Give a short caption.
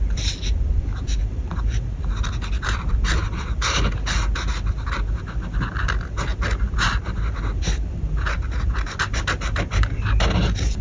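Art marker nibs stroking over colouring-book paper in many short, quick, irregular strokes. The sound is faint and scratchy.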